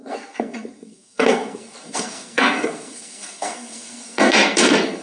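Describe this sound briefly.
3D-printed plastic parts knocking and clattering as they are picked up, turned over and set down on a worktop.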